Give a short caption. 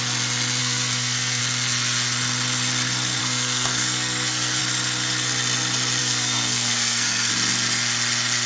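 Antique mechanical panda toy running: its small motor and gears whir steadily, without a break, as the arm dips the pipe into the bowl and raises it to blow bubbles.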